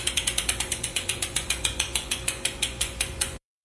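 MOB mountain-bike rear hub's freewheel ratcheting as the wheel coasts, a rapid run of sharp clicks that slows steadily as the wheel spins down. It cuts off suddenly near the end.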